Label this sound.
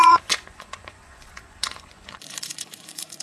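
cat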